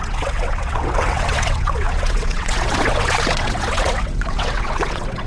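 Pool water splashing and dripping as a swimmer hauls himself out over the pool edge, in irregular splashes that die away near the end.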